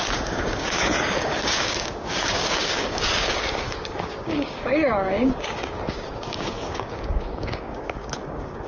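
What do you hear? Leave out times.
Footsteps crunching through dry leaf litter and dead pine branches, with brush rustling against the walker, in an uneven rhythm.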